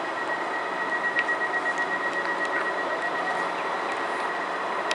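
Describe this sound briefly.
Door warning beeps from a Stadler FLIRT train standing at the platform: spaced high beeps.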